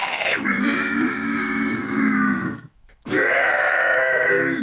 Sound effects > Human sounds and actions
Decided to do some more zombie sounds! Just remember to give me a credit and all is good.